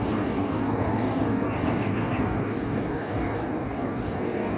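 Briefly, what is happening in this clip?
Steady outdoor background hum with a high, even insect drone.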